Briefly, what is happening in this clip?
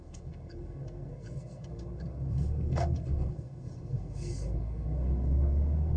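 Low rumble of a car driving through town streets, heard from inside the cabin.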